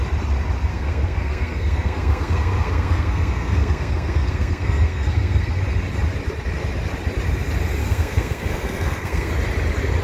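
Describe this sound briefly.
A Canadian Pacific freight train passing, led by two GE AC4400CW diesel-electric locomotives whose engines drone with a deep rumble.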